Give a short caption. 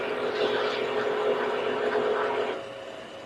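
Cricut Explore cutting machine powering up: a few faint clicks.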